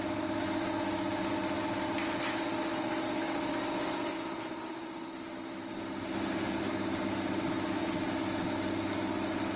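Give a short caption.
Steady drone of a running machine motor, with a few faint metal clicks.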